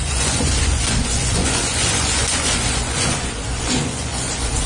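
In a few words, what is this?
bubble wrap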